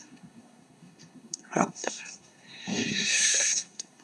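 A short vocal sound about two seconds in, followed by a breathy sigh lasting about a second near the end.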